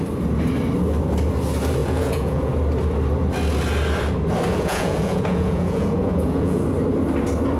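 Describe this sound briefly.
Cabin noise of a ČD class 814.2 RegioNova diesel railcar running along the line: a steady, loud low drone of the engine and running gear mixed with wheel-on-rail noise and occasional clicks and rattles.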